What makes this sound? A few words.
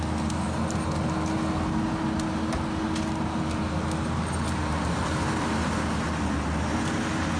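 track loader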